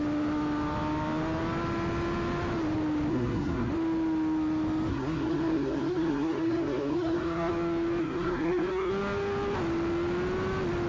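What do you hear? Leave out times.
Sport bike's inline-four engine running hard at road speed, with wind rushing over the bike-mounted microphone.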